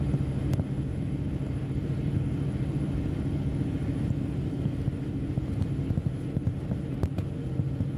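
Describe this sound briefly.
Log truck's diesel engine and road noise droning steadily, heard inside the cab while driving.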